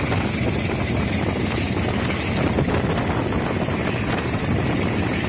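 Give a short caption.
Wind rushing over the microphone beside a moving Class 45 diesel-electric locomotive, with the locomotive running underneath it as a steady loud noise.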